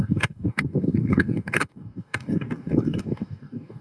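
Phone handling noise inside a car: rustling and rubbing with many short, irregular clicks and knocks.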